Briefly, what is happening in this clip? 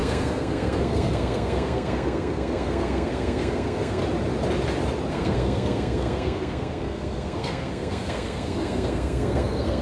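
R68A subway train pulling out of a station.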